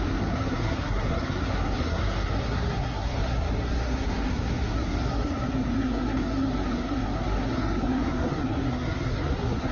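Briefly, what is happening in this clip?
Heavy diesel tractor trucks hauling shipping containers, their engines rumbling steadily as they pull slowly up a climb.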